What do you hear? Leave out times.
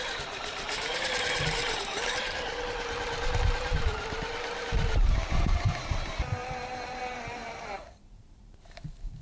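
A toy's small electric motor, overpowered on high voltage, running with a steady whine.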